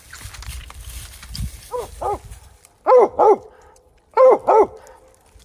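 Mountain cur treeing a squirrel: it barks at the base of a tree in quick pairs, three double barks about a second apart, the first pair fainter. Before the barking, the dog runs through dry leaves, rustling.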